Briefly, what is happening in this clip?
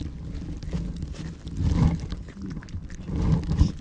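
European badger eating a piece of orange food at close range, chewing with irregular crackling and rustling in the dry leaves and grass.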